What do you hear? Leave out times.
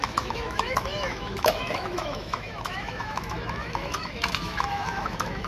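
A horse's hooves clip-clopping on an asphalt street as it walks past: a run of sharp, irregular clicks, with people's voices around.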